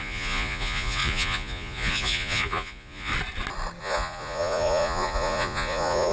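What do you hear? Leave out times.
Water splashing along the hull of a 470 sailing dinghy under way, with wind noise on the camera's microphone.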